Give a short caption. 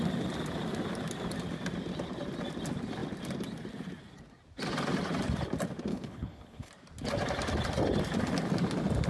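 Voices outdoors with a steady background noise, broken by several abrupt short silences where the recording cuts.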